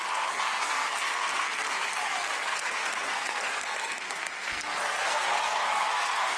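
Large audience applauding continuously, a dense steady clapping.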